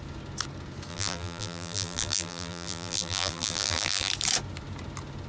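Handling noises on a plastic battery-operated toy: scattered sharp clicks and taps as a screwdriver works at it, then a dense run of clicks and crinkling about three to four and a half seconds in as a small plastic bag is handled.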